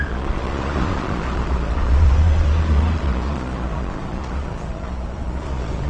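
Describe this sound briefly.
Train running on an elevated viaduct.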